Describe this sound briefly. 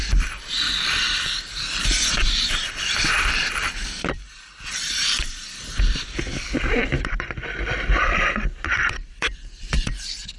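Handling noise from a camera in a waterproof case: rubbing, scraping and knocking against the case as it is moved about, with low rumbling and many sharp clicks.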